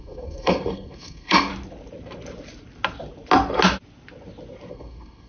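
Metal serving spoon clinking against a glass baking dish as it cuts into and scoops out a baked casserole: five sharp clinks over about four seconds, the last two close together.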